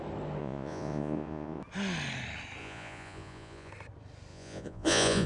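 A man's wordless vocal sounds: a falling, sigh-like breath about two seconds in, then a louder, breathy exclamation with a dropping pitch near the end.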